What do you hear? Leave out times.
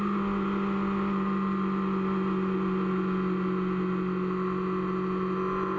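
Motorcycle engine running steadily at highway cruising speed, heard from the rider's seat. Its note rises a little and falls back.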